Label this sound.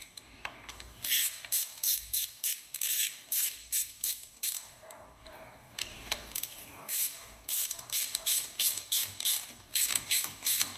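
ratchet wrench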